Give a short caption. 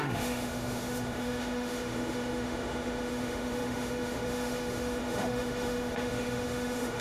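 Sharp knocks and light handling of a chef's knife on a wooden cutting board while butcher's twine is cut off a roast.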